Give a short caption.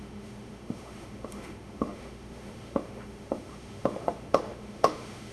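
A spatula and a stainless steel mixing bowl knocking and scraping against a metal loaf pan as banana bread batter is scraped out.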